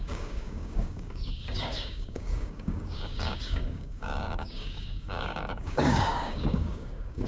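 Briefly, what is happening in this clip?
Cattle mooing several times.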